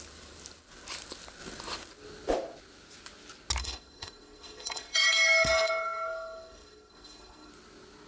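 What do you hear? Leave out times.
Dishes and cutlery being set down on a table.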